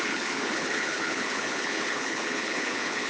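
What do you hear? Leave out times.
1941 Monarch 10EE lathe running on its variable-frequency-drive AC motor: a steady machine hum and hiss with a faint high whine.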